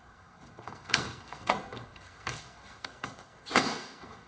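Plastic radiator support cover being pressed onto the front of a Lexus IS250's engine bay and its push clips snapped in: about five sharp plastic clicks and knocks, the loudest near the end.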